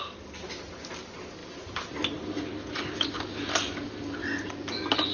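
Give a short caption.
Kitchen clatter of pots and utensils on a stovetop.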